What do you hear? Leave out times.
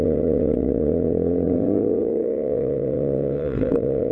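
Kawasaki Ninja ZX-10R SE's inline-four engine running under load. Its pitch dips and climbs several times, with short breaks between the climbs.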